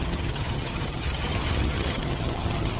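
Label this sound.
rain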